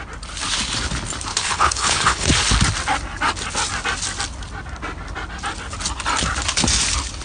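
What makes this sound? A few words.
dog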